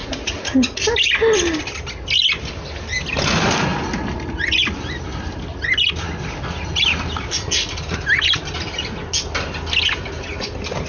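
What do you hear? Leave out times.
A flock of caged budgerigars chirping and chattering in quick clusters of short, high calls.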